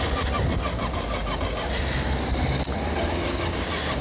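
Suzuki quad's engine running at low speed in stop-and-go traffic, an engine that has been stalling on its rider. A short sharp click comes about three seconds in.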